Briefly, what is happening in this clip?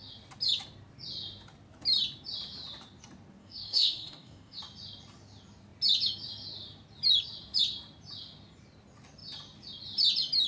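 Caged Lombok white-eye (pleci, kecial kuning) calling steadily.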